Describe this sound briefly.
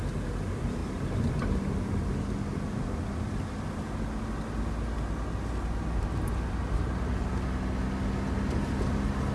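A car driving, its engine and tyre road noise heard from inside the cabin.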